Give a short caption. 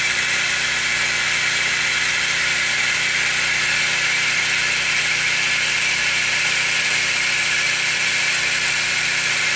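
Creality laser engraver running while it cuts.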